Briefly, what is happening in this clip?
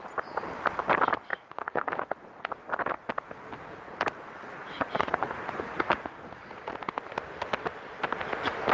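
Ride noise from a Catrike 700 recumbent trike rolling along a paved path.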